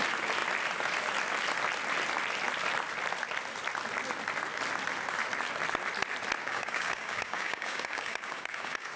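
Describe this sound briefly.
Audience applauding.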